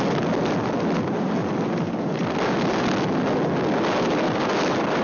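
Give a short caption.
Loud, steady wind buffeting an iPhone's microphone as the phone moves along a street at speed.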